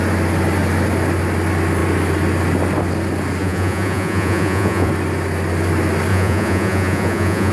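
Riverboat diesel engine running steadily under way, a loud unbroken low drone, with wind and water rushing past the hull.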